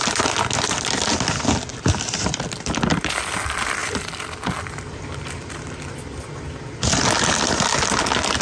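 Plastic bag of shredded cheese crinkling as cheese is shaken out onto a tortilla. It comes in two loud spells, about three seconds at the start and about two seconds near the end, with quieter rustling between.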